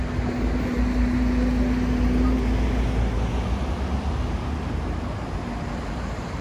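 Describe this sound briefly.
Road traffic on a city street: a steady hum of passing vehicles.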